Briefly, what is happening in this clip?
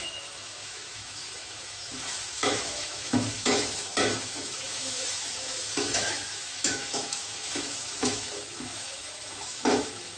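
Diced carrot, capsicum and beans frying in ghee in a steel kadai with a steady sizzle. A metal spoon stirs them, scraping and clinking against the pan at irregular moments.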